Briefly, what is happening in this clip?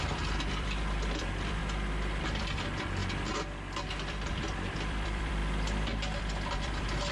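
Kubota B7100 compact tractor's small three-cylinder diesel running steadily to power a Bradco 3265 backhoe, as the steel bucket scrapes and digs through rocky hardpan, with stones grinding and knocking against it.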